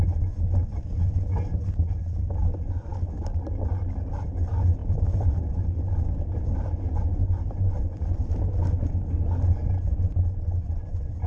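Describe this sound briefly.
Mountain bike being ridden, with steady wind rumble on the microphone over tyre noise and faint rattles from the bike.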